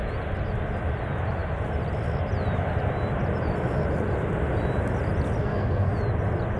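Antonov An-225 Mriya's six D-18T turbofan engines running at high power, a loud, steady low rumble. Faint bird chirps sit above it.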